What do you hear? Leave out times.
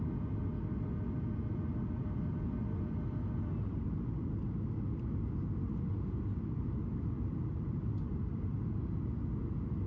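Steady cabin roar inside a Boeing 737-800 descending on approach: its CFM56-7B jet engines and the airflow, heard from a window seat by the wing.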